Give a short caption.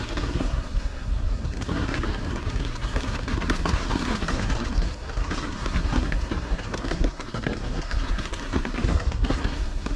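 Mountain bike ridden over a rough, stony trail, heard from a chest-mounted action camera: a continuous rumble of wind on the microphone under a steady rattle of knocks and clicks from the tyres and bike on the stones.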